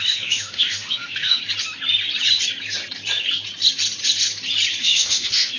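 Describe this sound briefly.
Male budgerigars chattering and warbling without a break, a fast jumble of squeaky notes and clicks.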